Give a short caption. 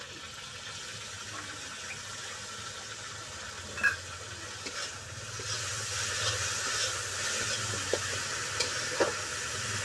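Chopped onions sizzling in mustard oil in a karai, being fried until reddish-brown. A metal spatula now and then scrapes and taps against the pan.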